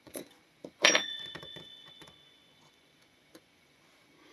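Small metallic clicks from parts of a leaf shutter being handled and seated. The sharpest click comes about a second in and leaves a thin metallic ring that fades away.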